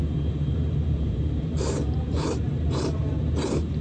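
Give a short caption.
A steady low rumbling hum.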